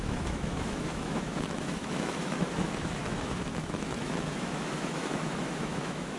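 Wind blowing across the microphone: a steady rushing noise with a low rumble that eases about half a second in.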